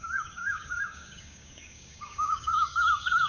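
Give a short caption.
Farm-animal soundscape.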